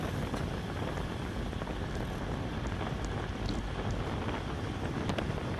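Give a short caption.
Wind buffeting a bike-mounted GoPro's microphone at about 25 mph, a steady rushing roar with a few faint clicks scattered through it.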